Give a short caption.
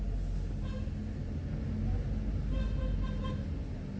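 Steady low engine and road rumble of a car driving slowly through town traffic.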